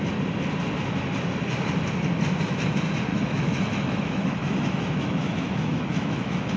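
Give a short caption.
A mixed freight train's covered hoppers and tank cars rolling past: a steady rumble of steel wheels on the rails, with light clicking.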